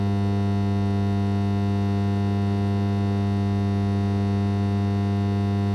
Lithuania, Utena, electrical transformer
droning in the fields